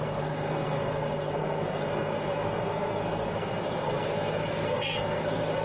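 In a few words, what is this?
backhoe loader engine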